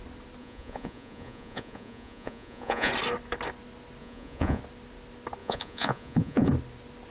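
Cardboard packaging being handled: a low thump at the start, a brief rustle about two and a half seconds in, then a string of taps and knocks as box parts and inserts are lifted and set down. The loudest knocks come near the end.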